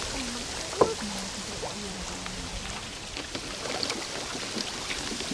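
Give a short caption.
Lake water splashing and dripping beside a canoe: a soft, steady wash with a few sharp plinks of drops.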